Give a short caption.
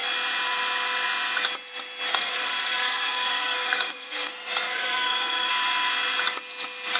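Hurco 5-axis CNC mill's end mill cutting a metal die blank over a steady spindle whine.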